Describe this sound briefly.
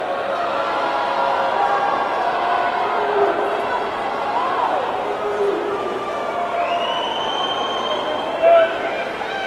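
Spectators at a swimming race cheering and shouting over one another in a steady, indistinct wash of voices.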